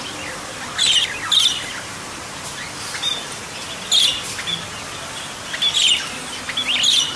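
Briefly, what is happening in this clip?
Budgerigars chirping.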